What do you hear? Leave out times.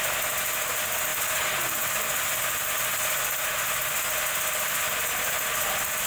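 Steady machine-shop noise: an even, loud hiss with a steady hum.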